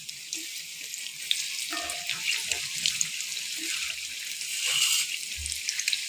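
Battered boiled eggs (egg bhaji) sizzling steadily as they deep-fry in hot oil, with a few soft knocks from a steel slotted spoon turning them in the pan.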